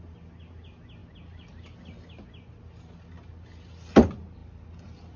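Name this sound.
rigging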